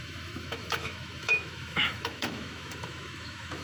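Hand tools clinking and knocking against the metal of a truck's starter motor mounting: five or six sharp metallic clicks over about a second and a half, the loudest with a brief ring.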